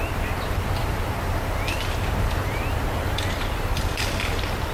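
Small birds giving short rising chirps over a steady low rumble, with a few sharp clicks about two and four seconds in.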